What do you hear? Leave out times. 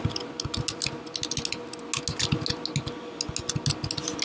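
Typing on a computer keyboard.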